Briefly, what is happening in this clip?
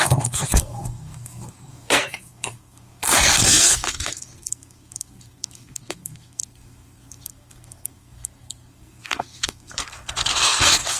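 Close-up eating noises: chewing with scattered clicks and scrapes of a fork on a paper plate, broken by several louder hissing bursts of rustling.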